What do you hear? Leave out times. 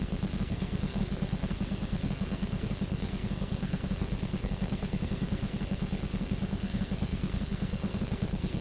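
Steady low buzz and hiss from a blank stretch of videotape playing back, with a thin high whine above it.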